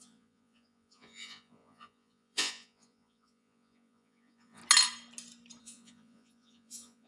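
Metal spoons clinking and scraping against a stainless steel pot and plates: a few sharp clinks, the loudest about four and a half seconds in, then several lighter taps. A faint steady hum runs underneath.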